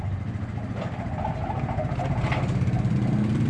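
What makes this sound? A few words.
motorcycle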